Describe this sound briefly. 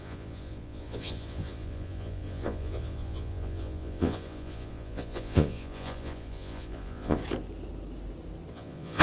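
Scissors snipping through the seal sticker on a cardboard phone box, with scattered clicks and rustling as the box is handled, over a low steady hum.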